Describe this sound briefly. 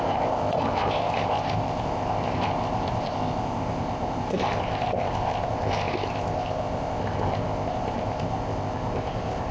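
Canoe paddle strokes.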